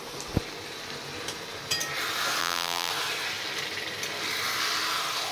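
Flat metal spatula stirring and scraping taro leaves and prawns in a metal wok, the food sizzling in hot oil. A knock about half a second in and a couple of clinks near two seconds, after which the sizzling and stirring run steadily.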